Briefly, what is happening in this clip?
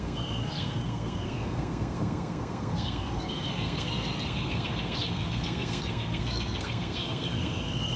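Outdoor ambience: birds chirping repeatedly in short sweeping calls over steady low background noise.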